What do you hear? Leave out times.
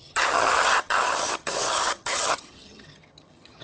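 Airbrush spraying primer in many short hissing bursts, on and off with the trigger, over the steady hum of its air compressor.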